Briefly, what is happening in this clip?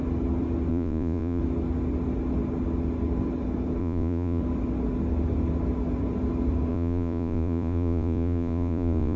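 Volvo B7TL double-decker bus's six-cylinder diesel heard from the upper deck, running steadily: a constant low drone with a steady whine over it. The bus has a blown exhaust.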